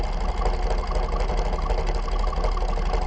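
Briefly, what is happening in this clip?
Dragster engine idling with a rough, uneven beat.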